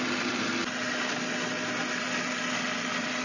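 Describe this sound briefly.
Metal lathe running with a piston blank spinning in its chuck: a steady mechanical hum of motor and gearing, its tone stepping a few times.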